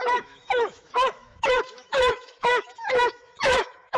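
Coonhounds (Treeing Walkers and a black and tan) barking treed, the steady bark that means game is up the tree: a regular run of short barks, about two a second, each dropping in pitch.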